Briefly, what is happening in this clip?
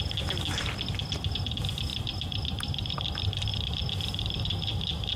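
Chorus of night insects trilling steadily with very rapid, even pulses, over a low rumble.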